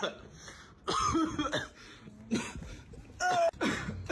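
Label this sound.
cough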